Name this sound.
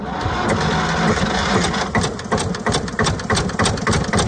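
tractor engine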